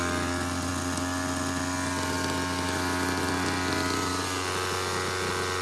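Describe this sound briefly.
Robin EC025 two-stroke engine on a small portable water pump, pull-started and catching at once, rising quickly to a steady run.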